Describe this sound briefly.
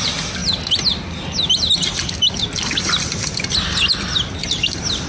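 A group of domestic chicken chicks peeping, many short high peeps scattered and overlapping, over a low steady rumble.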